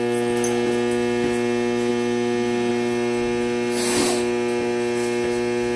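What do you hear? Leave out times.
A steady electrical hum with a stack of evenly spaced overtones, unchanging throughout.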